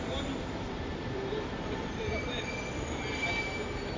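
Steady city traffic rumble with faint voices. About halfway through, a high, drawn-out squeal lasts about a second and a half.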